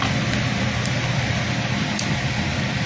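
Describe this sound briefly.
A few faint, small clicks of blue plastic toy figure parts being handled, over a steady low room hum.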